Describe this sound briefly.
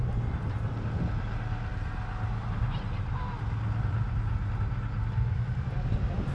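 A vehicle driving on a wet road, heard from inside the cabin: a steady low drone of engine and tyres under a constant hiss of road noise.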